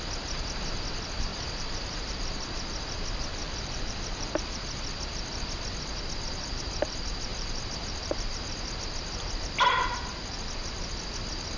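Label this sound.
animal call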